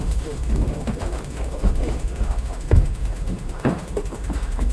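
Bicycle freewheel hub ticking rapidly as the bike is wheeled along on foot. There are two sharp knocks about three and four seconds in.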